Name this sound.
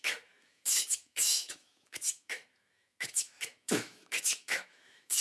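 percussion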